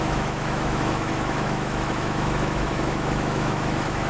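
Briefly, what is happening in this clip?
Carburetted engine running steadily at a constant speed, with its petrol supply shut off so that it runs on a water-based fuel system, as its makers claim.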